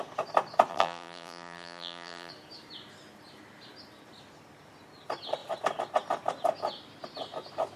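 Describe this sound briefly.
Fox squirrel gnawing on the top edge of a metal rain gutter, sharpening its teeth: a rapid rasping, sawing scrape of incisors on thin metal that reverberates through the gutter.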